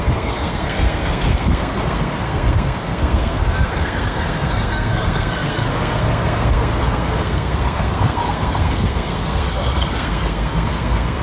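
Steady low rumble of a distant approaching Class 66 diesel locomotive, its two-stroke V12, hauling a container freight train, under gusts of wind on the microphone. Small birds chirp in short repeated trills several times over it.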